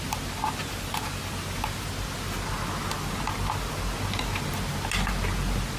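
About ten light plastic clicks and taps from handling a TC1 multi-function component tester: an inductor's leads going into its ZIF socket, the socket lever and the test button being worked. The sharpest click comes a little past the middle.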